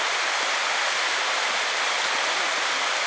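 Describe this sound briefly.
Steady rush of a waterfall pouring into a pool, an even unbroken hiss of falling water.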